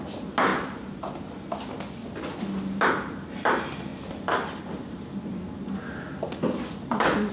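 Table tennis ball clicking off paddles and the table: a few single hits spread apart, then a quick run of hits about six and a half seconds in as a rally is played.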